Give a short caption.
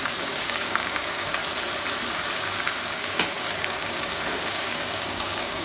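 Beef roast sizzling steadily as it sears in hot fat in a stainless steel roasting pan, with a few faint clicks from the metal tongs turning it.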